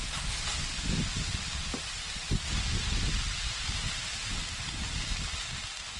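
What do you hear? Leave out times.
Pork chops frying on a Blackstone flat-top griddle.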